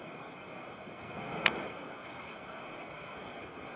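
Steady ballpark crowd murmur, with one sharp smack of the pitched baseball arriving at the plate about one and a half seconds in.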